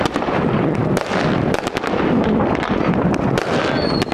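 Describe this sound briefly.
Fireworks display: aerial shells bursting in a rapid, unbroken run of bangs and crackling.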